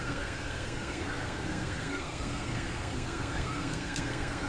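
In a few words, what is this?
3D printer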